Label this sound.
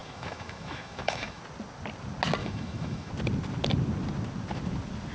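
softball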